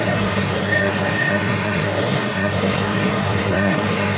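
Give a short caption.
A steady hum made of several fixed tones, with an even hiss behind it and nothing sudden standing out.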